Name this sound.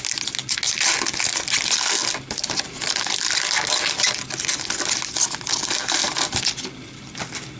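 card pack wrapper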